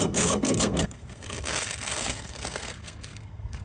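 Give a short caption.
Hands handling an aftermarket tail light and its mounting hardware on a car's trunk lid.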